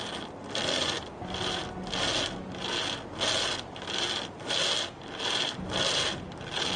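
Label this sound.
hand saw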